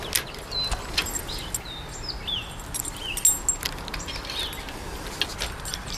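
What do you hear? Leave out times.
Baitcasting rod and reel in use.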